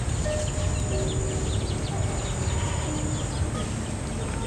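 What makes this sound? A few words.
rooster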